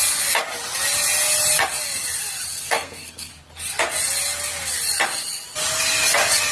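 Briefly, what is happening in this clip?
Electric angle grinder working steel plate: a steady hiss over a motor whine that wavers and dips as the disc is pressed into the metal.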